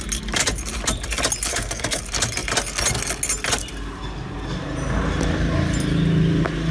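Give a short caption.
Car keys jangling on their ring while the ignition key is turned on and off over and over in a Toyota Fortuner's ignition lock.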